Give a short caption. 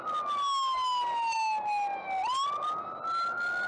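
Fire engine siren wailing: the tone jumps up, climbs slowly to its peak.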